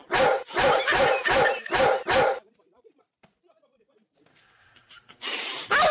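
A dog barking about six times in quick, even succession.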